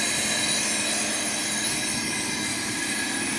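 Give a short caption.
A 40 barg high-pressure piston air compressor package, with its electric motor, reciprocating pump and cooler fan, running steadily on a test run. It makes a loud, even mechanical noise.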